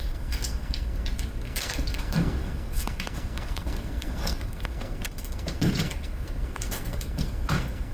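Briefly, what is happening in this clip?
A rabbit gnawing and tugging at a brown scrap, giving irregular crisp clicks and crunches.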